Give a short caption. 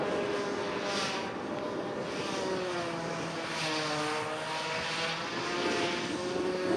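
Claas Jaguar 840 forage harvester working under load while picking up and chopping grass, its engine and cutterhead a steady drone with several engine tones, mixed with a Massey Ferguson tractor running alongside.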